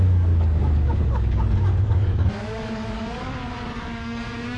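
Honda Talon 1000's parallel-twin engine running loud and low. About two and a half seconds in, it cuts abruptly to a quieter, steadier engine note with a slightly wavering pitch.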